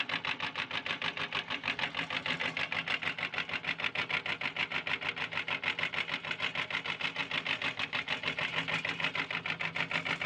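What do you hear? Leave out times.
Belt-driven meat grinder running steadily with a fast, even clatter as it grinds falsa berries through the cutting plate.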